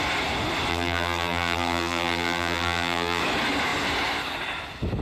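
JR Central 313 series electric multiple unit passing close by, a loud steady rush of wheels and running gear on the rails that drops away about four and a half seconds in as the last car clears and the train moves off.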